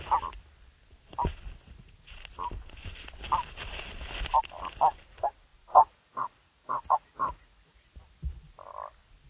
Mating season in this pond full of frogs. Hydrophones were about 30cm deep into the water, near the shore. In the last two minutes you can notice birds in the background. Croaking and squeaking. Some gain and cleanup was made in iZotope RX.
Stereo recording made with JrF d-series hydrophones into a Tascam DR-100mkiii thru Hosa MIT-129 Hi-Z adapters.